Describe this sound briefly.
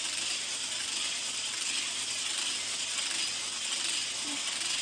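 Segmented exercise hula hoop spinning around the waist, its plastic links and tethered weight ball clicking and rattling steadily without a break.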